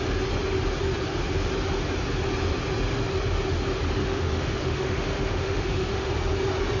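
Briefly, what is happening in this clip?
Train passing close by.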